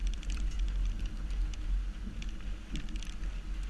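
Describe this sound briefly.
Subaru XV driving a rough dirt track, heard from a camera mounted low beside a wheel: a steady low rumble of tyre and road noise, with scattered clicks of gravel and stones under the tyres.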